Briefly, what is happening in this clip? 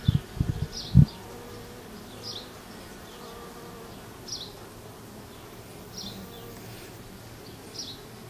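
Honeybees buzzing around an open mating nuc as frames covered in bees are lifted out, a faint steady hum.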